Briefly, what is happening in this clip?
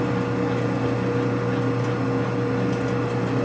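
Metal lathe running steadily, spinning a hone held in its 6-jaw chuck.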